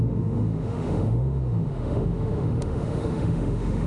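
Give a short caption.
Motor scooter engine running while riding through city traffic, with a steady low rumble.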